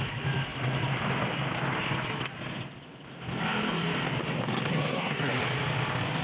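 A steady mechanical drone, dropping away briefly about three seconds in.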